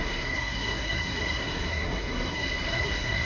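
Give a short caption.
Military helicopter at close range: loud rotor wash and engine noise buffeting the microphone.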